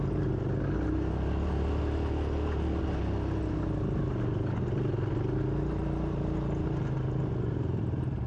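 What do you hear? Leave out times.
ATV engine running under way.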